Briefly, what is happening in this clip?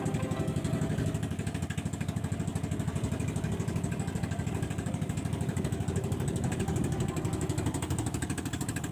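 Engine of a motorized outrigger boat running steadily under way, a fast even chugging.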